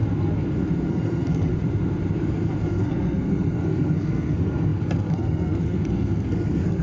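Steady low rumble of a jet airliner's cabin on its low approach for landing: engine and airflow noise heard from inside the cabin, with a faint steady high whine above it.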